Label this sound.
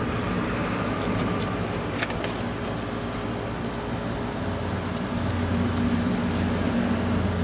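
machine hum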